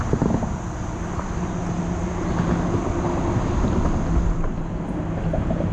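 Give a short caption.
Steady low rumble of road traffic, with vehicles passing in swells and wind on the microphone.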